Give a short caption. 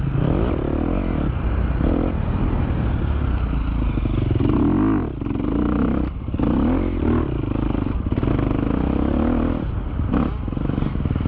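KTM 250 motocross bike's engine, heard from on board, revving hard with the pitch rising and falling as it is ridden round a dirt track. The engine sound breaks off briefly several times as the throttle is shut, and there are knocks and clatter from the bike.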